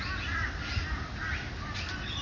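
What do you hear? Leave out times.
Birds chirping, many short quick calls one after another, over a low steady rumble.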